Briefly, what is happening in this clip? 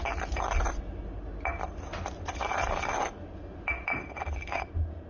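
Stone pestle grinding and scraping chilies in a granite mortar, crushing them for chili salt, with sharp stone-on-stone clinks.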